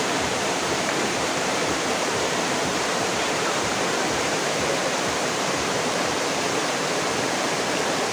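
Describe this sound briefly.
Small waterfall cascading down rocks: a steady, even rush of water.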